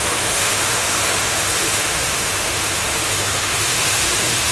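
Loud, steady sizzling hiss of cream and sliced onions frying on a very hot flat griddle (tawa), with steam rising.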